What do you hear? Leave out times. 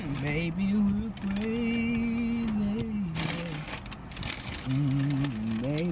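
A person humming "mmm" with closed lips while eating, in long held tones that move between a few pitches.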